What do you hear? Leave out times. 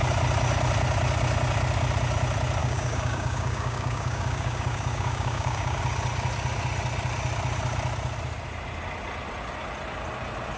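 A 2019 Volvo VNL semi truck's Volvo D13 inline-six diesel idling with a steady low drone.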